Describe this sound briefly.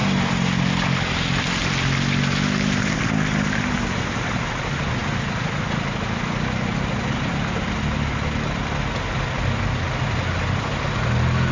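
Diesel engines of light box trucks running as the trucks crawl one after another through deep flood water on the road.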